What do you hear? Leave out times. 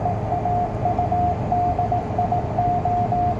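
Morse code (CW) received on a shortwave radio: a single mid-pitched tone keyed in dots and dashes at about 17 words per minute over steady band hiss. It is the ARRL bulletin being sent in fair conditions.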